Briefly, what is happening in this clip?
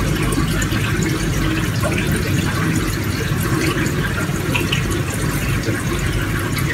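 Steady aquarium water noise, with filter water running and air bubbling and fine ticks of trickling throughout.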